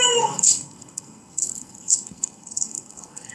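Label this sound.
vocal call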